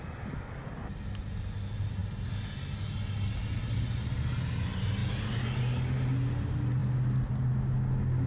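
Road traffic with a vehicle engine running close by: a low, steady engine hum that grows louder through the second half, over general road noise.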